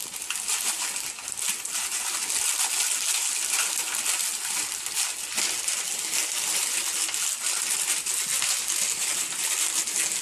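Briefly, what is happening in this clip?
Small pebbles rattling and scraping against each other and a clear container as they are packed around a plant's roots: a dense crackling rattle with a few brief pauses.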